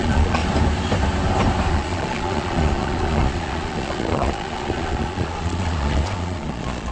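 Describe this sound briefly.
Antique train running along the rails, heard from inside the carriage: a steady low rumble with scattered clicks and rattles from the wheels and car body.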